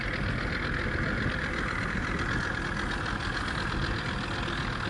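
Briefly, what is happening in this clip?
Boat motor running steadily as the boat cruises along, with the rush of moving air and water.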